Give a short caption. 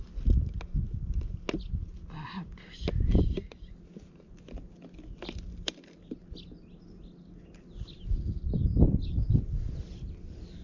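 Gusts of wind rumbling on the microphone, with knocks and crinkles from a plastic bottle being handled as it is fitted to a birch-sap tapping tube.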